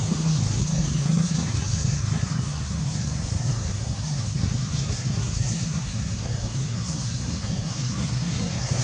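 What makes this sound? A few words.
engine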